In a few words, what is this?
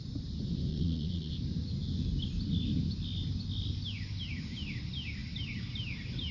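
bird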